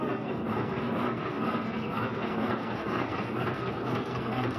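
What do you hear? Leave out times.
Heidelberg GTO sheet-fed offset printing press running, its feeder and cylinders making a steady, even mechanical clatter over a constant hum.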